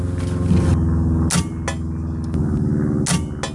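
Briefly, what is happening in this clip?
Three shots from a .177 Benjamin Marauder Gen 1 pre-charged pneumatic air rifle firing 12.5-grain NSA slugs, tuned below 12 ft-lb for low velocity.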